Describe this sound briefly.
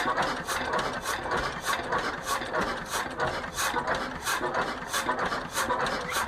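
1925 Hein 18 hp single-cylinder marine hot bulb engine running slowly.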